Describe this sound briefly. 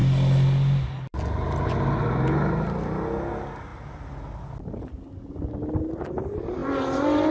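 Several car exhausts in short clips, with engines accelerating hard in rising revs broken by gear changes. Among them is a Nissan GT-R pulling away through its gears.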